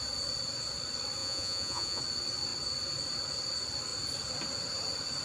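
Steady, shrill insect chorus: one unbroken high-pitched tone with a fainter, higher tone above it.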